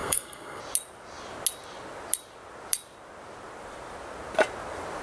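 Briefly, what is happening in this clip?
Flint and steel: a homemade steel fork used as a striker, struck against flint to throw sparks.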